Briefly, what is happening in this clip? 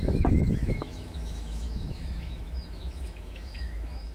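Outdoor ambience: faint bird chirps over a steady low rumble.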